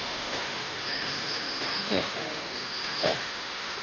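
Steady, high-pitched chorus of insects in the background, with a short faint voice about two seconds in.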